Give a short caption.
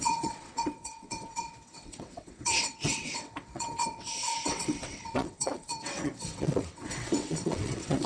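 A flock of sheep bleating, with many short clicks and knocks among them.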